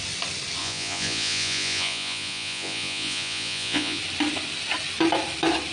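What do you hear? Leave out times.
Spiced tomato masala sizzling gently in a stainless steel kadai while boiled potato pieces are scraped in from a plate with a spoon.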